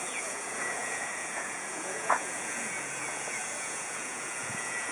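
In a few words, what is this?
outdoor ambience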